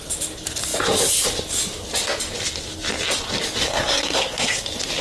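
Crinkling and rustling of a disposable green textured nitrile work glove being pulled from its box and handled, with light irregular clicks and scrapes.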